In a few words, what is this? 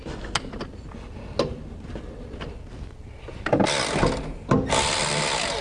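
power ratchet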